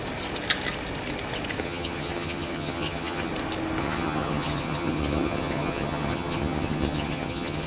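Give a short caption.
Young flying fox chewing a piece of apple, working the juice out of the pulp: small wet clicks and smacks that come in scattered clusters.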